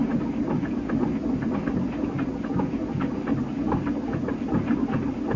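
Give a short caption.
A motor on a sponge-diving boat running steadily with a regular low chugging beat, with small clicks and knocks over it.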